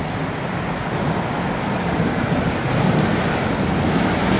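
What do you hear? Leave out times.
Kobe Municipal Subway 6000-series electric train running in and slowing to a stop at a station, with wheels clacking over the rails.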